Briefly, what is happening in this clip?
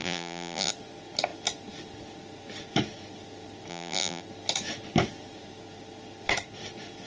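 Computer mouse buttons clicking: about a dozen short, sharp clicks at irregular intervals, several of them in quick pairs.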